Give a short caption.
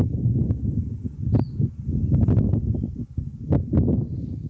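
Strong wind buffeting the microphone: an uneven low rumble that swells and dips, with a few sharp crackles.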